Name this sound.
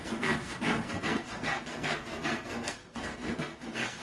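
hand tool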